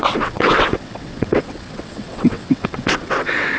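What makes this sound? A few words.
firecracker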